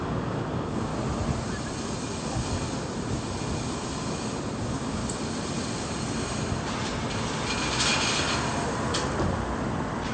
A protective fence was mounted around a very slow going construction site. On windy days the fence ripples and rattles along its posts and sounds like a thousand chimes echoing.
Eastern Ontario, Ontario, Canada